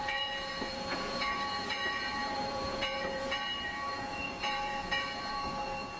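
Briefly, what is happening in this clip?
Dubbed steam locomotive sound.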